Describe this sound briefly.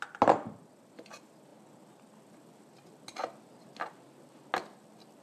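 Metal clinks and knocks from a grommet setting tool and a Mason jar lid on a wooden block.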